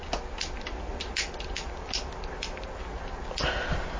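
Plastic switch on an RV ceiling light fixture being clicked by hand, about six sharp clicks, unevenly spaced, in the first two and a half seconds.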